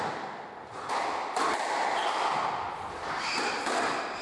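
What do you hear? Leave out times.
Squash rally: the ball struck by rackets and hitting the court walls in a run of sharp, irregular thuds, with shoes squeaking on the wooden floor, all echoing in the enclosed court.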